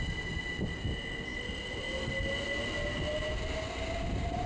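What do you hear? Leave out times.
London Overground Class 378 electric train pulling away and accelerating, its traction motors giving a whine that rises in pitch, with wheels clicking over rail joints.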